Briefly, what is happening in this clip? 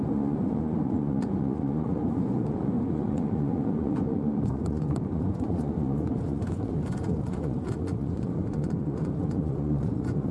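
Cabin noise of an Airbus A320 during touchdown and landing rollout: steady, loud engine and airflow noise with the rumble of the wheels on the runway.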